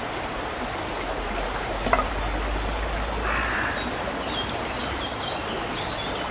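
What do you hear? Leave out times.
Steady rush of a fast, shallow stream running over rocks, with a small bird's high chirps a few times.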